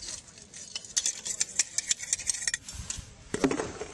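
A metal rod scraping and clinking inside the firebox of a miniature live-steam locomotive: a quick run of sharp metallic clicks and scrapes, with a louder knock and a few more clicks near the end.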